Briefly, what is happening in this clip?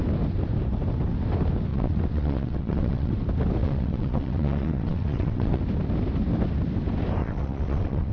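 Loud, steady wind rumble on the microphone of a motorcycle moving at road speed.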